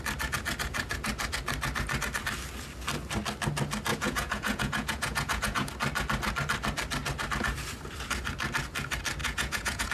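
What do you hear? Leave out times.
A felting needle stabbing wool into a foam pad.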